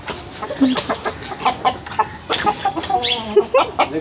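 Roosters clucking in short, sharp calls, coming thicker in the second half.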